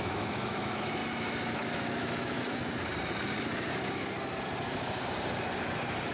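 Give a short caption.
Four-wheel ATV engine running steadily, close up, while the quad works through deep snow on its winch cable; its pitch rises and falls a little.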